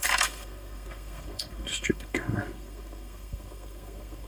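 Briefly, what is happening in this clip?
Handling noise from a hub-motor stator assembly being turned over in the hand.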